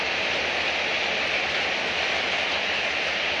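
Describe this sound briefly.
Jet airliner engines running, a constant loud rushing noise that holds steady without rising or falling.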